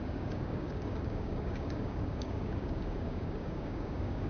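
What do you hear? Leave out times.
Steady hiss with scattered light clicks and taps as the bowtie's small battery box is handled.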